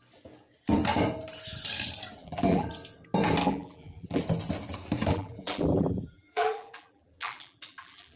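Stainless steel pots, lids and utensils clattering and clinking, with water splashing, for several seconds; then a few sharp light knocks near the end.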